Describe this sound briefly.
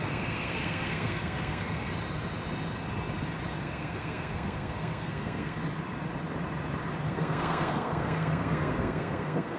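Cessna Citation Excel business jet's two rear-mounted turbofan engines running at taxi power as the jet rolls along the taxiway.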